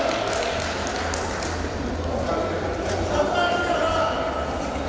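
Indistinct voices echoing in a large sports hall, over a steady low hum.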